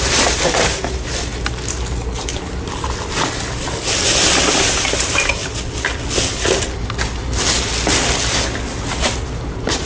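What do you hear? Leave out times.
Thin plastic shopping bags and a black trash bag rustling and crinkling while gloved hands rummage through packaged merchandise, with irregular clicks and clatters as packages knock together, over a low steady hum.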